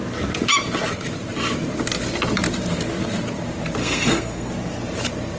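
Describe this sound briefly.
Plastic tool-holder fingers of a Bridgeport Torq-Cut 22 carousel tool changer being pushed and worked by hand into their interlocking slots, giving irregular clicks and plastic-on-plastic rubbing over a steady low hum.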